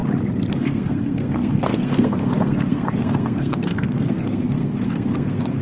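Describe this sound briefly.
A boat motor running steadily, with scattered short clicks and splashes of water.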